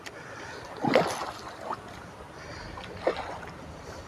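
A hooked carp splashing at the water's surface as it is fought in close on rod and line: one loud splash about a second in, then smaller splashes at about two and three seconds.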